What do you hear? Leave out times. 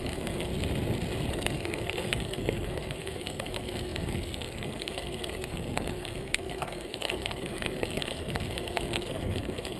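Montague Paratrooper Pro mountain bike rolling along a gravel trail: steady tyre noise on loose gravel with occasional small clicks and rattles.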